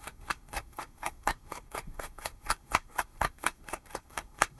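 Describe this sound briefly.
A deck of tarot cards being shuffled by hand.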